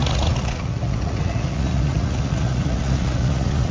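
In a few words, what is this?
car engine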